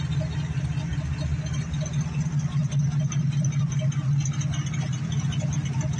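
The 1952 Chevrolet 3100 pickup's 350 small-block V8 idling steadily, with a low, even exhaust pulse.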